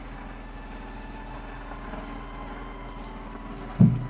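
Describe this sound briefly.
A steady drone made of a few held tones.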